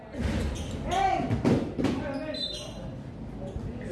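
A basketball bouncing on a hard court during play, with a few sharp thuds about half a second and two seconds in, amid shouting voices.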